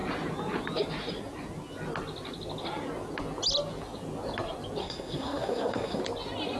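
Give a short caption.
Birds chirping: scattered short high calls.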